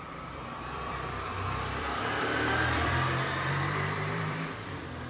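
Beer poured from a glass bottle into a glass baking dish: a steady splashing pour with fizzing foam and a low gurgling tone from the bottle. It grows louder towards the middle and cuts off suddenly at the end.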